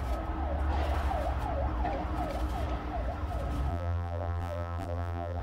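A siren quickly sweeping down and up in pitch, about two and a half cycles a second, over a low steady rumble.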